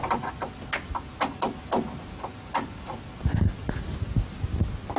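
Light, irregular clicks and taps of a screwdriver on the screws and plastic back cover of an LCD TV as the cover screws are taken out. A duller knock comes about three and a half seconds in.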